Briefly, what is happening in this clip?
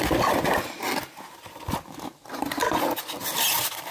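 Craft knife cutting and scraping through a cardboard box and its styrofoam packing, in irregular scratchy strokes, with the cardboard rustling and knocking as it is handled.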